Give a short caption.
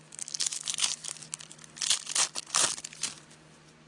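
Foil football-card pack wrappers crinkling and tearing as they are opened by hand, in two spells of crackling.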